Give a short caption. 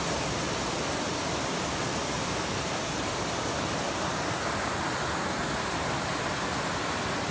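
Low, wide river waterfall pouring over a tufa barrier.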